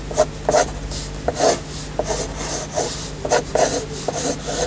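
Pencil scratching on paper: a string of short, light, irregular strokes as an ellipse is sketched freehand.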